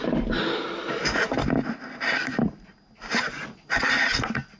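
Close rustling and handling noise on a clip-on lavalier microphone, fabric brushing against it, in irregular bursts with a few small clicks.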